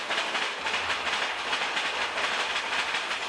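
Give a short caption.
Mine-train roller coaster cars rattling and clattering along the track at speed, a dense, steady run of clicks and rumble.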